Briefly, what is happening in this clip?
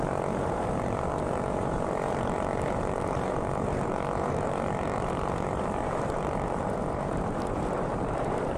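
Steady rush of wind and road noise from riding a mountain bike, with a constant hum underneath.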